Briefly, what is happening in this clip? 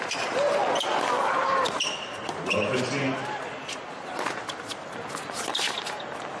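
Tennis ball struck back and forth in a long rally on a hard court.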